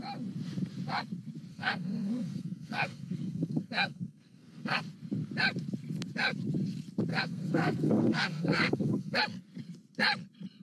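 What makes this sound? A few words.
dog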